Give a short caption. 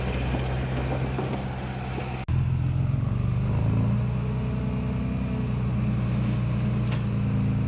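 Heavy diesel engine of an earthmoving machine running under work, its note shifting in pitch as the load changes.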